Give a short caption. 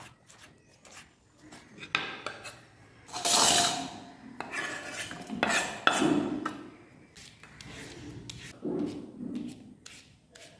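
Knife cutting tomato and cucumber on a wooden cutting board: irregular sharp knocks of the blade striking the wood, mixed with longer scraping and slicing noises.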